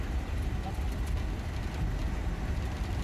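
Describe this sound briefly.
Steady low rumble in the cockpit of a Boeing 747-400 during its landing rollout, the wheels running down the runway under the noise of the engines and airflow, easing slightly as the jet slows.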